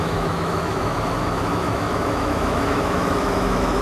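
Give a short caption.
Chinese-built diesel multiple unit's engine running with a steady drone and a faint whine that rises slowly in pitch.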